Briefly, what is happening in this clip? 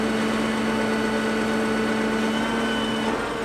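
Diesel engine of a Tatra crane truck running steadily, driving the hydraulics of its Fassi knuckle-boom crane as the boom is worked, a continuous pitched hum.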